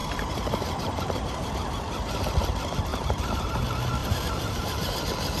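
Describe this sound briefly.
Amewi Gallop 2 RC crawler's electric motor and gears whining steadily as it climbs a dirt slope.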